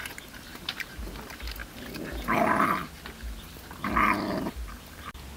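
Dogs eating chicken pieces and bones, with small crunching and chewing clicks throughout, and two short growls about two and three and a half seconds in.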